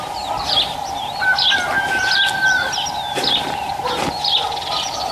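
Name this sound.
rooster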